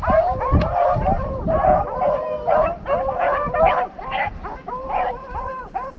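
A pack of rabbit-hunting dogs baying in quick, overlapping calls as they run a rabbit that has just been shot, the chorus growing fainter near the end.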